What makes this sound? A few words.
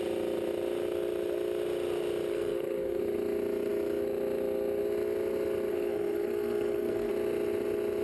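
ATV engine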